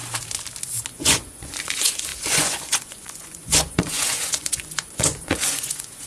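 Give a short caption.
Thick clay-based butter slime, white Daiso clay mixed into slime, being squished, stretched and torn apart by hand, giving irregular crackling, tearing pops.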